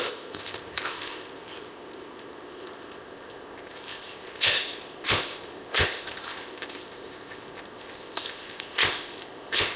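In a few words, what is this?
slime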